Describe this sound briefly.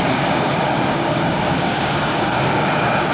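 Jet airliner engines running at taxi power.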